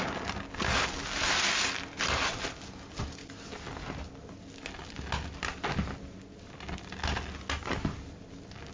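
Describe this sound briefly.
Soap-soaked kitchen sponges squeezed and kneaded by hand in a basin of thick foam: irregular wet squelches and many small crackles of bursting bubbles.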